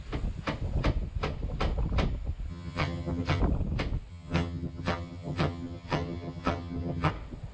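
Hammer blows in a steady run, about two to three a second, driving nails to fix corrugated tin sheets as a wall, over a continuous low rumble.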